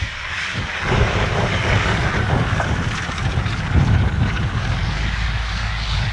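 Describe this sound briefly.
Propeller-driven light aircraft piston engines on approach to land.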